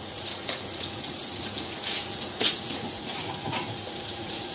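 Chorizo, onion and almonds frying in oil in a pot, sizzling: a steady hiss with a few small crackles.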